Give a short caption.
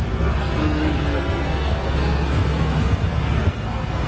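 A car engine idling close by, a steady low rumble, with people talking in the background.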